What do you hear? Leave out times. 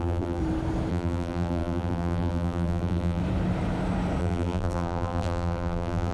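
Steady freeway traffic passing at speed, a continuous rush of tyres and engines from cars and trucks going by in the open lanes.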